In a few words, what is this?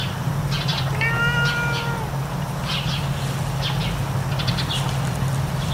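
cat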